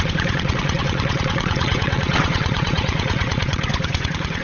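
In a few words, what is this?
engine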